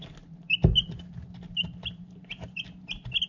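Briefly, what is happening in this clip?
Three-week-old chicks peeping, with quick runs of short high chirps throughout, while they peck feed from a ceramic dish.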